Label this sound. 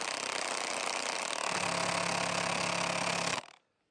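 impact wrench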